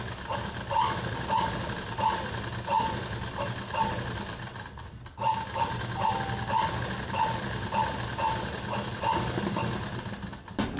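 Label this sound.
sewing machine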